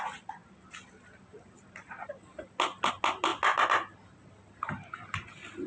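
A quick run of about eight sharp clicking taps lasting about a second, starting about three seconds in, followed by a few fainter clicks.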